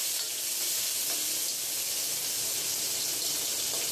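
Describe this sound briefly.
Ginger frying in hot oil in a stainless-steel wok, sizzling steadily.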